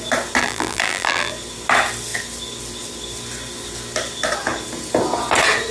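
Kitchen utensils clinking and knocking against cookware: a series of sharp clicks in two clusters, the loudest about a second in and near the end.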